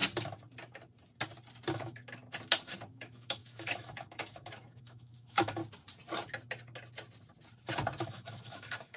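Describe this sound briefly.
Irregular clicks, knocks and snaps of plastic as retaining clips are pried out of a truck grille shell and its mesh insert is worked loose, with a steady low hum underneath.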